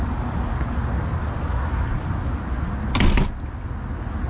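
Steady low outdoor rumble of wind and street noise, broken about three seconds in by one short, loud burst of noise.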